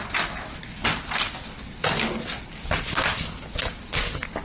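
Sheets of paper being handled and slid across a desk: irregular rustling with soft taps, and sharper taps a little after three seconds and just after four.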